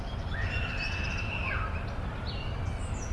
Gustav-Meyer-Allee, Berlin, Deutschland - Nightingale in the park
Nightingale in the park, a couple passing by, children on a playground, distant traffic noise